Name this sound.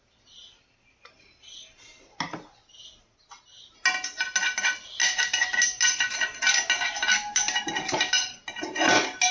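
spoon and pan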